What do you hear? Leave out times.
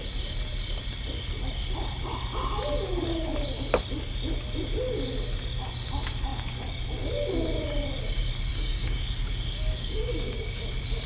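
Owls calling in several bouts of hooting calls that slide in pitch, some overlapping one another.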